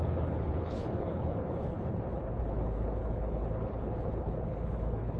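Cab interior noise of a MAN TGX XXL truck driving: the 500 hp diesel engine running with tyre and road noise. The engine note drops lower about one and a half seconds in, and there is a faint short tick about half a second in.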